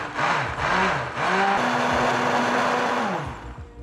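Immersion (stick) blender puréeing tomato pizza sauce in a saucepan: the motor's pitch rises and falls about twice a second as the blade churns through the sauce, then holds steady for a little over a second before winding down near the end.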